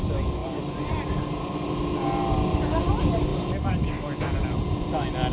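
Strong sea wind buffeting the camcorder microphone in an irregular low rumble, with a steady hum underneath.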